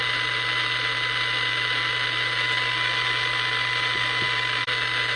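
Open receiver hiss from a Jesan KT002 27 MHz CB walkie-talkie's small speaker, running steadily with a thin steady whine and a low hum under it; the set has no squelch, so the noise never mutes.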